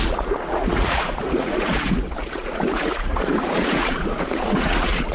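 Rhythmic swishing and splashing of marsh water, about one stroke a second, that cuts off suddenly near the end.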